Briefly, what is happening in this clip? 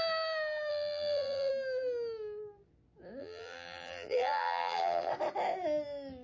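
A high-pitched voice crying: a short sob.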